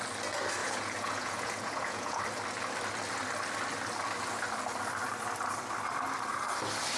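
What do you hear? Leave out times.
Whole sweetlips fish deep-frying in a wok of hot oil: a steady bubbling sizzle.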